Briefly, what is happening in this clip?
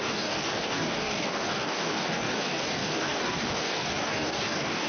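Z-type bucket elevator running.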